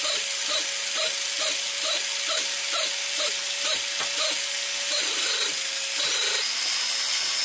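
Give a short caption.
Electric drill spinning a motorcycle valve on its seat with grinding compound to lap it, so the leaking valve seals.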